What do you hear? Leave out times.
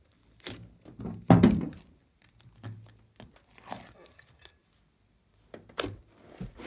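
Hands kneading, poking and squeezing a large mass of glossy slime in a glass tray: a string of sticky clicks, pops and squelches.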